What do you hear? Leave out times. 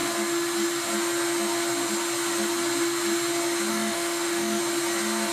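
CNC milling spindle running at speed with a steady high whine while a tapered engraving cutter pockets text half a millimetre deep into a plastic pipe on a rotary fourth axis.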